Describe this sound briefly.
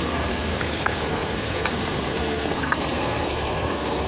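Steady high-pitched chorus of chirring insects, with a few short clicks scattered through it.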